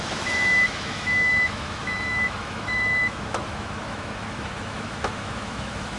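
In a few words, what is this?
tailgate buzzer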